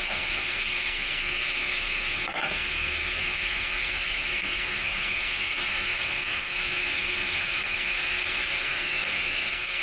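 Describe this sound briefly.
Diced bacon sizzling as it fries in a hot wok, a steady hiss, with a few light clicks and scrapes from a wooden spoon stirring it against the pan.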